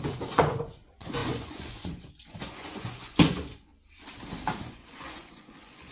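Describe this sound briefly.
A cardboard carton being opened and unpacked: tape and flaps pulled and scraped, plastic wrapping rustling and crinkling, and parts knocked and set down on a table, in irregular bursts.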